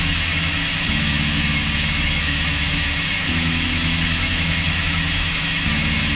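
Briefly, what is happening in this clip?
Light aircraft's piston engine and propeller running steadily in flight, with a rush of wind across a wing-mounted camera.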